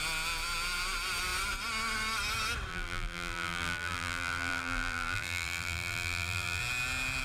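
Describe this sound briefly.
IAME X30 Super 175cc single-cylinder two-stroke kart engine at racing speed, revving up and falling back again and again as it is driven around the track.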